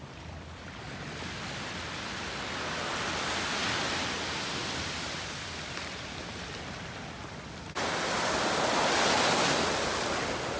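Small waves washing up on a sandy shore, a steady hiss that swells and ebbs with each surge. It jumps suddenly louder about two-thirds of the way through.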